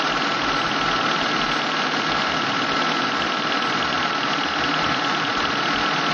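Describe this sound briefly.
1997 Honda Civic EX's four-cylinder engine idling steadily, heard close up in the engine bay, still warming up after a cold start from overnight. A thin steady whine runs over it.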